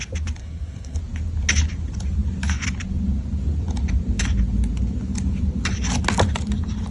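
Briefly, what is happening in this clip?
Glossy pages of a hardcover art book being turned by hand.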